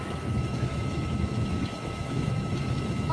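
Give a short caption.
GE dishwasher running a wash cycle, heard from beneath the machine: a steady low rumble of the pump and circulating water with a thin steady whine above it.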